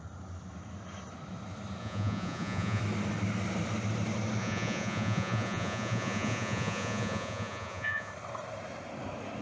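CTrain light-rail train running into the station and passing close alongside the platform, its running noise and low motor hum rising as it nears and then easing as it slows. A brief high tone sounds about seven and a half seconds in.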